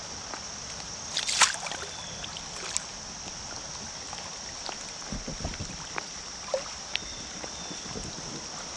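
Water rushing and lapping against an Intex inflatable kayak drifting down a fast, high creek. A steady hiss runs throughout, with scattered light ticks, a brief louder splashy burst about one and a half seconds in, and a few low thumps around the middle.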